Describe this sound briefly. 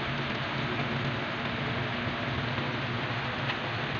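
Pork and banana pieces sizzling steadily in a hot pan as the stofado sauce cooks down to a thick glaze.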